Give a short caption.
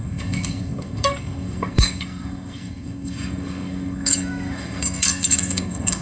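Metal brake pad abutment clips snapping into a 2016 Acura MDX front caliper bracket.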